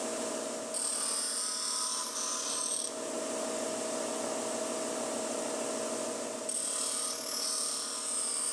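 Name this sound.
bench grinder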